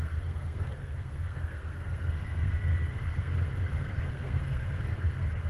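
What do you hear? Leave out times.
Wind buffeting the camera's microphone during paraglider flight: a steady, fluctuating low rumble, with a faint thin high tone held underneath.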